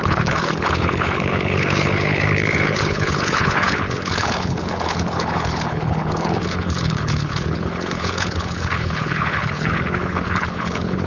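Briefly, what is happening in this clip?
Motorcycle engine running while riding, its note rising and falling several times as the speed changes, with wind buffeting the microphone.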